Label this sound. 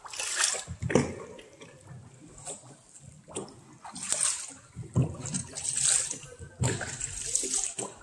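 boat paddle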